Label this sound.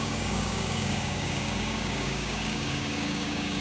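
lawn mower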